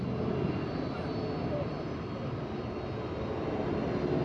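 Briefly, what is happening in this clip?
Boeing 747-400 jet engines during taxi.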